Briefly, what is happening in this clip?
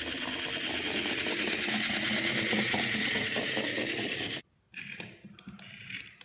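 Small battery-powered toy bullet train's motor and gears whirring steadily as it runs across a wooden floor, growing louder as it nears.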